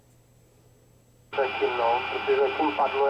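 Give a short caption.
K-PO DX 5000 CB radio receiving FM transmissions on its speaker: a distant, distorted voice under steady hiss and a fixed whistle.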